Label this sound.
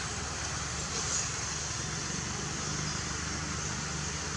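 ambient noise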